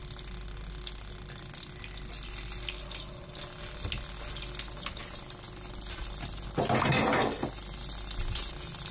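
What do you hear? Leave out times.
Flour-dredged red fish fillets frying skin-side down in butter and sunflower oil: a steady sizzle with fine crackling.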